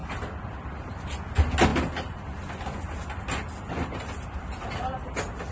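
Knocks and clatter of items being handled at an open van, the loudest pair about two seconds in, over a steady low rumble.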